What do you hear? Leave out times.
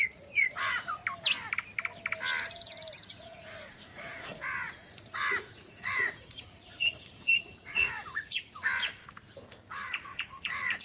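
Many birds calling and chirping.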